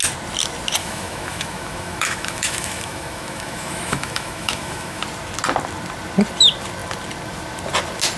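Scattered sharp clicks and taps of plastic pry tools and an opening pick working under the edge of a Nintendo Switch's glued touch screen, about six in all, with one brief falling squeak a little before six and a half seconds in.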